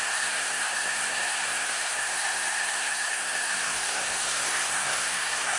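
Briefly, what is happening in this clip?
Steady loud hiss of air-assist air blowing through the nozzle of a Neje 40 W dual-diode laser module as it cuts plywood.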